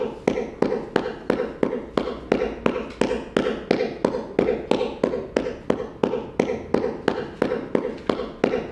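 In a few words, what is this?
tapping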